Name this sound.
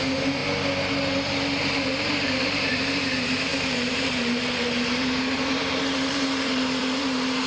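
pickup truck engine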